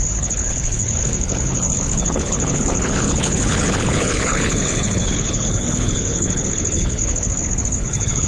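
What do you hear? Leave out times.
Insects trilling in one continuous, steady high tone, with a couple of faint clicks.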